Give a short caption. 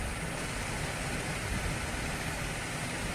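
Steady, even background room noise with no distinct sounds in it.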